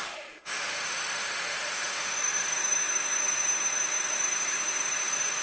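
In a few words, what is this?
vacuum cleaner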